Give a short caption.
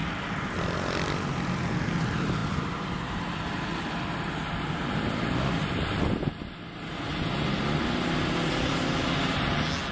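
Small dirt bike engine running and revving, its pitch rising and falling as the rider throttles through corners and over jumps.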